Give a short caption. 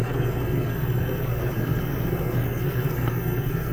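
RV rooftop air conditioner running in cooling mode on high fan: a steady hum with rushing air.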